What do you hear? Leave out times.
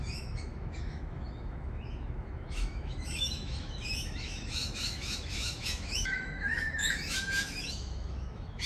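Wild birds chirping and calling: many short high calls, some in quick runs, over a steady low rumble.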